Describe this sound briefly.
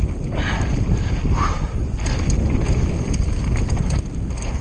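Conway WME mountain bike descending a downhill trail: wind buffets the action camera's microphone over a steady rumble of tyres on rough ground, with rattling clicks from the bike.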